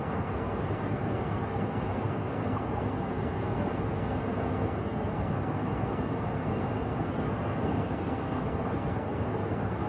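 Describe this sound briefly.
Steady in-flight cabin noise of a Bombardier CRJ-700 regional jet: the rush of air along the fuselage mixed with the drone of its rear-mounted GE CF34 turbofan engines, with a faint steady hum underneath.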